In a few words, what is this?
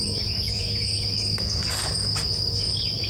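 cricket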